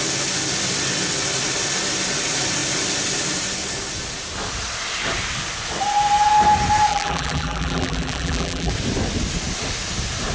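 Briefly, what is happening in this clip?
Steam locomotive whistle.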